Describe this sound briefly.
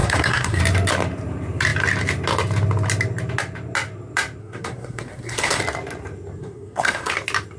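Plastic toy fruit being handled and cut with a plastic toy knife on a plastic cutting board.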